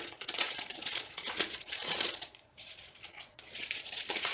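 Small clear plastic bags of diamond-painting drills crinkling as they are handled, with a quieter pause about two and a half seconds in.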